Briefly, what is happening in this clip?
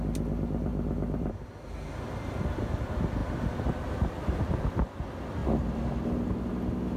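Peterbilt semi truck's diesel engine running steadily as the truck drives.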